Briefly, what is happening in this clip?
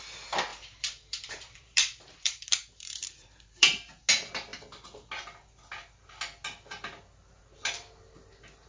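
Metal hand tools clicking and clinking against metal parts while working on exhaust downpipe hardware deep in a car's engine bay.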